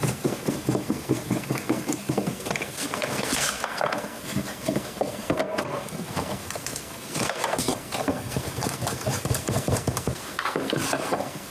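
Hand screwdriver driving small screws into a plastic gauge cluster housing: a quick run of clicks, creaks and scrapes of the screws and the plastic parts being handled, with short pauses between screws.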